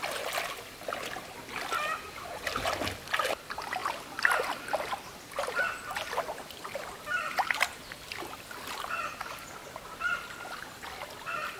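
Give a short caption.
Water splashing and sloshing in short, irregular bursts as a person wades through a shallow pond and handles a fishing net.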